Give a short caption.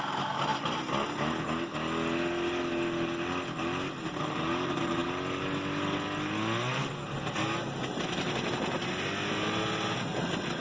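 Ariens Arrow 340 vintage snowmobile's two-stroke engine starting on the key and running as the sled is ridden.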